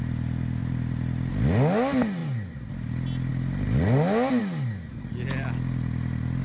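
2012 Suzuki GSX-R750's inline-four engine with a Two Brothers aftermarket exhaust, idling just after starting. The throttle is blipped twice about two seconds apart, each rev rising and falling within a second, and once more lightly near the end.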